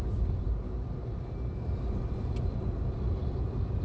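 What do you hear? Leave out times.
Steady road and engine rumble of a car cruising at highway speed, heard from inside the cabin.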